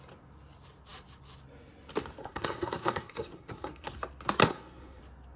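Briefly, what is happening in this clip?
Handfuls of rocket (arugula) leaves dropped and pressed into a stainless-steel food-processor bowl.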